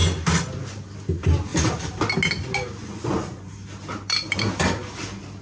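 A spoon clinking against a dish while pizza sauce is spooned out and spread on the dough: a series of short, sharp clinks at uneven intervals.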